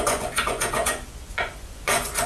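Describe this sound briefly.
Hand tools working wood: a run of about seven short strokes.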